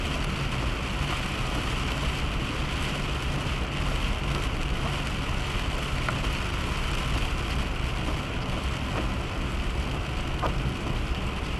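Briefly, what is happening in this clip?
Steady road noise of a car driving along a highway: a constant low rumble with an even hiss over it.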